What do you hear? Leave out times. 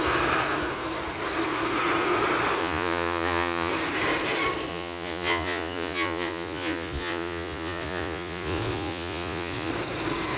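Heavily loaded diesel trucks driving past one after another, engines running and tyres on the road, with motorbikes in the traffic.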